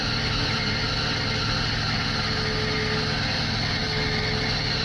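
Diesel engines of Tata Hitachi tracked excavators running steadily, with a faint whine that comes and goes.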